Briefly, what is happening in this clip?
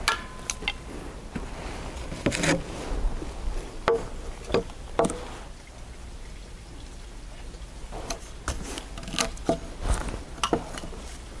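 Hand woodworking on a timber beam: sharp wooden knocks and cracks as waste between saw cuts is broken out and pared away with a chisel, coming in clusters with quieter scraping between them.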